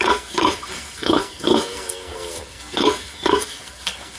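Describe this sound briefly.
Domestic pig grunting in many short grunts.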